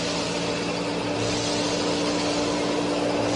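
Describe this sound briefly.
Steady engine-like drone of a mini tractor running.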